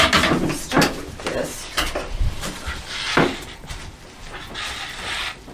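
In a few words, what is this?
resin spreader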